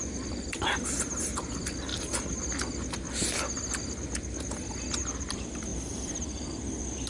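Insects trilling steadily in a high, fast-pulsing buzz, with a person's chewing and mouth sounds and scattered small clicks over it.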